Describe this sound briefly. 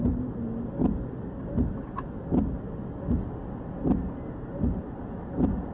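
Steady low rumble inside a police SUV's cab.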